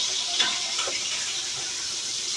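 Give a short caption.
Hamburger patties sizzling in a frying pan.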